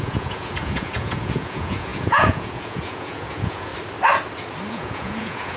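Two short, sharp animal calls, each a fraction of a second long, about two seconds apart, over a steady low background noise.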